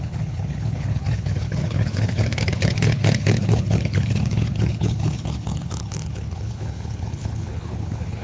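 A car engine running with a deep, steady rumble, revved up with a crackling burst from about three to six seconds in before settling back.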